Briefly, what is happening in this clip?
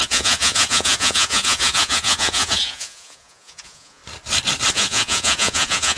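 Wooden-framed bucksaw with a 21-inch Bahco dry-wood blade cutting through small fallen branches in quick back-and-forth strokes.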